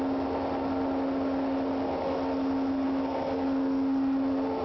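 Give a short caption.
Offshore drilling rig's drill-floor machinery running loudly and steadily, with a constant droning hum.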